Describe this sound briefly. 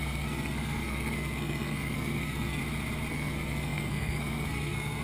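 Rushing wind and engine noise of a light jump plane in flight, heard through its open door.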